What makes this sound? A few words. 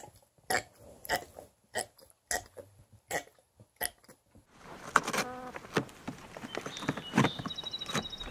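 dog chewing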